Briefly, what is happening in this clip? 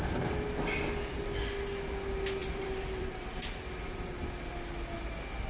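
Interior running noise of an 81-760A "Oka" metro car, slowing as it pulls into a station.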